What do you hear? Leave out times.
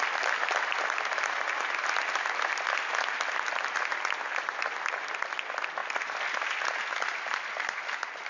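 Audience applauding, with many separate claps standing out.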